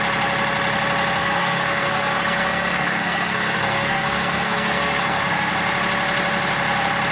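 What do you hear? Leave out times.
Kioti CK3510 compact tractor's diesel engine running steadily.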